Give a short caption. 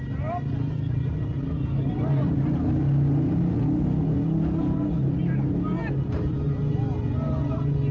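An emergency-vehicle siren wails.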